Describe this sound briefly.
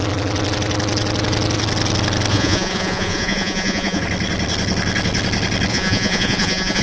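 Dodge Charger R/T's 5.7-litre Hemi V8 idling just after start-up, its loud exhaust running through long-tube headers, off-road mid-pipes with no catalytic converters and two Flowmaster Super 10 mufflers with the resonators deleted.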